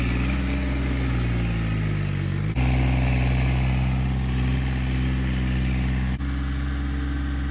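Compact tractor engine running steadily as the tractor digs with its front loader. The note sags for a second or so, jumps back up about two and a half seconds in, then holds steady.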